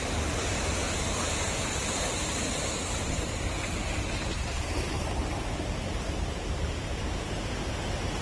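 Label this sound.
ocean waves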